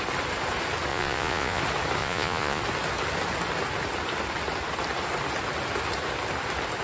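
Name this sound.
rain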